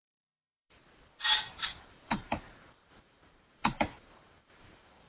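Six short, sharp clicks in three pairs, each pair about a fifth of a second apart. The first pair is the loudest.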